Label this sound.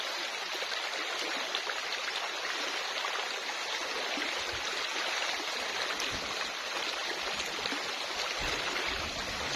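river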